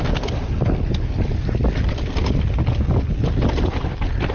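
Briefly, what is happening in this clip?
Wind buffeting the microphone of a camera on a mountain bike riding a trail, with many short knocks and rattles from the bike over rough ground.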